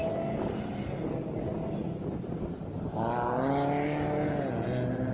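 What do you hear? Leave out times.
Several 1600-class rallycross cars racing past, their engines revving hard: the engine notes climb in pitch, drop back at gear changes and throttle lifts, and climb again, over a steady lower engine drone.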